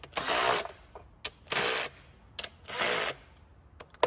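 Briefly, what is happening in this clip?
Cordless power screwdriver whirring in five short bursts as it spins the plastic valve cover's bolts down, the first burst the longest, with sharp clicks from the tool and bolts between runs.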